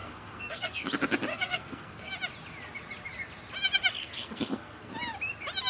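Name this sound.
goat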